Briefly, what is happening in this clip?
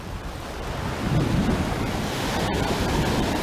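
Surf washing up the beach in foamy waves, with wind buffeting the microphone.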